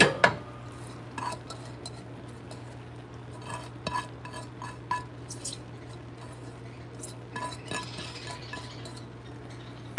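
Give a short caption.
A metal slotted spoon knocking and scraping against a stainless steel pot while parboiled rice is spooned in to layer a biryani: a few sharp knocks and many lighter ringing taps. A steady low hum runs underneath.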